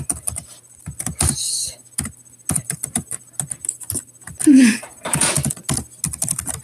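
Rapid, irregular clicking and tapping of small hard objects, with one short falling voice-like sound about four and a half seconds in.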